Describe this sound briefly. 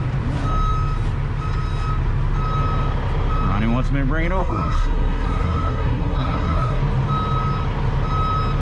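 A heavy truck's backup alarm beeping at an even pace as the truck reverses, over the steady rumble of its engine heard from inside the cab.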